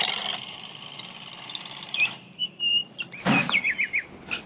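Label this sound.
alarm clock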